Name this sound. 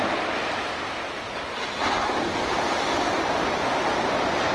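ocean surf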